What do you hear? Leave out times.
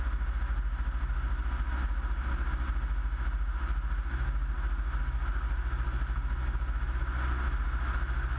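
Minimax ultralight aircraft's engine and propeller running steadily in level flight.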